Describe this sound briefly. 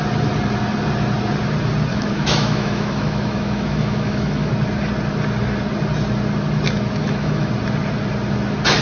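A steady low machine hum.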